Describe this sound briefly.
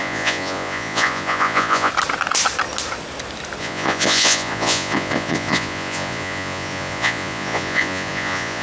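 Red bell pepper being hollowed out by hand: small crisp snaps and squeaks of the flesh and seed core breaking away.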